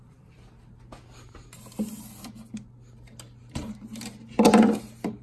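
Close handling noise: clicks, knocks and rubbing as a hand handles an object on a wooden nightstand, with the loudest rustling burst about four and a half seconds in. A steady low hum runs underneath.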